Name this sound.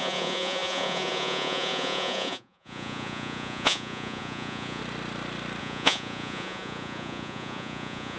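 power tool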